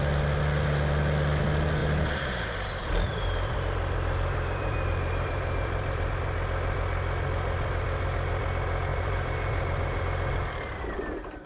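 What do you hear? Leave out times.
Freshly rebuilt John Deere 6068T 6.8-litre turbocharged inline-six diesel on a test run.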